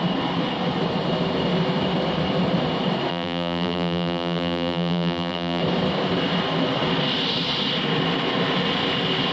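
Band sawmill running, its blade cutting lengthwise through a large log: a steady machine hum under a high, hissing whine that grows louder about six and a half seconds in.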